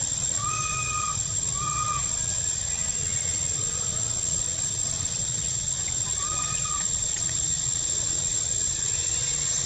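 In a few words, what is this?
animal calls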